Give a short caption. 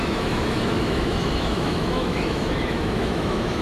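R160 Siemens subway train pulling into the station, with steady wheel-on-rail noise and a few brief wheel squeals.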